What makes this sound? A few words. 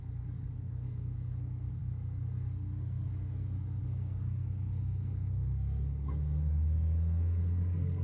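train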